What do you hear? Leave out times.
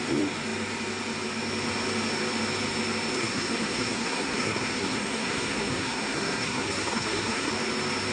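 Oster stand mixer's motor running at high speed, its beater whipping wet batter in a stainless steel bowl.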